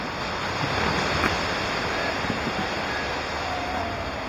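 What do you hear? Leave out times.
Steady rush of wind noise on the microphone while riding along on an electric unicycle.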